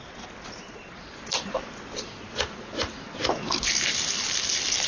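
Small knife cutting raw chicken on a tiny wooden cutting board, tapping the board several times. About three and a half seconds in, a loud, even sizzle starts as the chicken goes into hot oil in a miniature steel wok.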